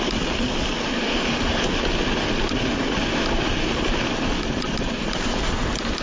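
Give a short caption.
Mountain bike rolling down a dry dirt trail, heard from a handlebar-mounted GoPro: a steady rush of wind and tyre noise, broken by scattered sharp clicks of something tapping against the camera.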